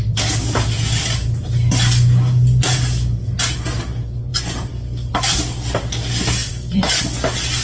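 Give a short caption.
Spoon scraping and clinking against the inside of a large aluminum stockpot as dry spices and powdered drink mix are stirred, in short irregular strokes over a steady low hum.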